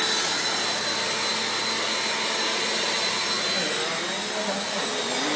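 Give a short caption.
Bissell PowerForce Compact upright vacuum cleaner running continuously.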